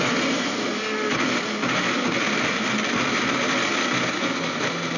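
Kajafa personal blender's motor running steadily at full speed, grinding roasted almonds, cashews and pistachios in its jar into a coarse powder.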